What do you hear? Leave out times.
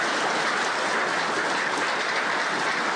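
Hail and heavy rain pelting paving and a roof: a loud, steady, dense rush of countless small impacts that does not let up.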